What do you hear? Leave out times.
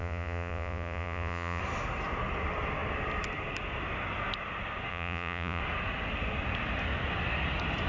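Bombardier Global 5000 business jet on approach, the noise of its twin turbofan engines building steadily and growing louder and higher-edged as it closes in overhead.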